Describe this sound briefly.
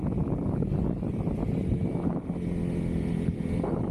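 Honda CRF300L motorcycle engine running under way, its pitch rising and falling a few times with the throttle, under a heavy steady rumble of wind on the microphone.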